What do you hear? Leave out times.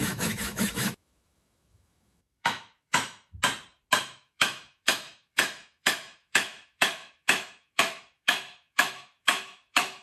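A hand saw cutting the kerf into an ash axe handle: a few strokes, a short pause.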